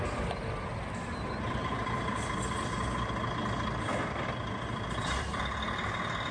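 Concrete mixer truck's diesel engine running as the truck drives slowly past, a steady rumble with a thin high whine over it.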